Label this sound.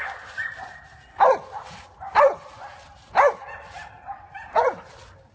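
dog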